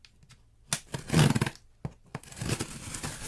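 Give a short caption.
Cardboard shipping cases being opened and handled: tearing and scraping of cardboard and tape, with irregular knocks and thunks as sealed hobby boxes are pulled out and stacked.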